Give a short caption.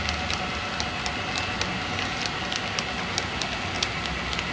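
HO scale model freight cars rolling along the track: many quick, irregular clicks of small metal wheels over rail joints, with a faint steady high whine underneath.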